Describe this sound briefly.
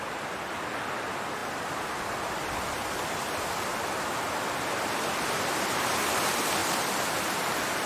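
Wind blowing across a field of tall grass: a steady rushing hiss that slowly swells and eases, with two long gusts.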